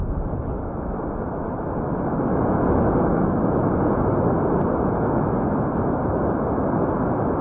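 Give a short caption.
A steady, muffled rumbling roar with nothing above the low and middle range.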